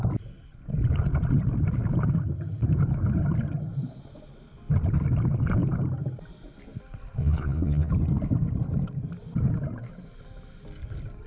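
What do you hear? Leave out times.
Scuba diver's exhaled air bubbling out of the regulator, heard underwater through the camera housing.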